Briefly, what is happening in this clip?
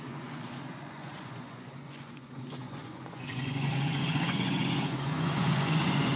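Engines of a 1975 International Scout and a Jeep running under load during a tow-strap recovery from mud. A steady low engine note.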